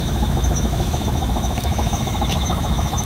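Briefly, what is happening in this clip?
Insects trilling steadily in two high, finely pulsing tones over a low background rumble.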